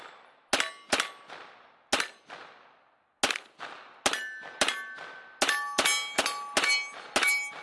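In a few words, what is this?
pistol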